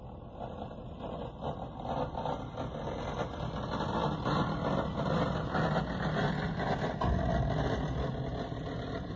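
Case International tractor's engine running as it drives past towing a grain bagger. It grows louder as the tractor comes closest, about six and a half seconds in, then eases off as it moves away.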